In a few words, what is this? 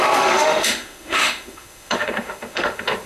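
bandsaw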